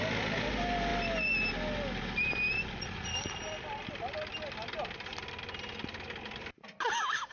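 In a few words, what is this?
tractor engine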